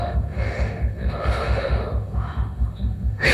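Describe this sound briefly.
A woman breathing heavily and shakily in a string of sighing breaths.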